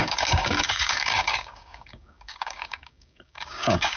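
Plastic and die-cast toy Mack trucks clicking and knocking as they are handled, a quick run of clicks in the first second and a half, then only a few faint ticks.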